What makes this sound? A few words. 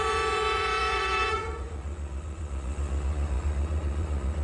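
train horn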